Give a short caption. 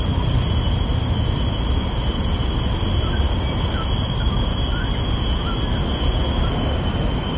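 Steady insect chorus: continuous high-pitched trilling at several pitches at once, over a low rumble.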